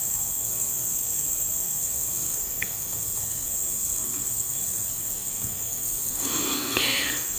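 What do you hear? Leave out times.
Steady high-pitched background hiss.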